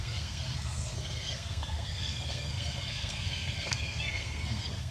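Steady low outdoor rumble, with faint high chirping calls that slide downward and a few small ticks and splashes from the water.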